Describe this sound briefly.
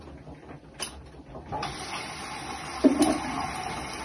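Bosch front-loading washing machine: a few clicks and knocks from the turning drum.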